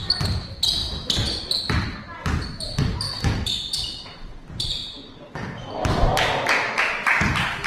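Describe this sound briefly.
Basketball dribbled on a hardwood court floor during a one-on-one game, a run of sharp bounces with sneakers squeaking between them.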